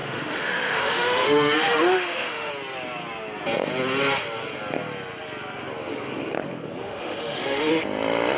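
Motocross dirt bike engines revved hard for freestyle jumps, the pitch climbing to a peak and then falling away, twice. A few sharp clicks come in the middle.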